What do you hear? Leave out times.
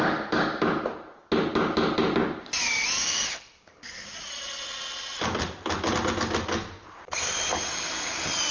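Cordless drill and impact driver working wood in turns: a string of short trigger bursts.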